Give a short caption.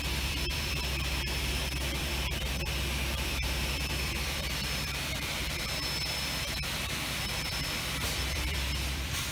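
Multi-spindle aluminium drilling and tapping machine running, a steady low motor hum under an even hiss.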